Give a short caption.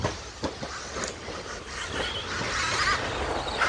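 1/10 electric 2wd RC stadium trucks racing on a dirt track.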